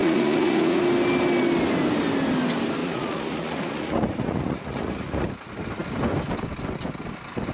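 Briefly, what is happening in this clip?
Engine running with a steady hum.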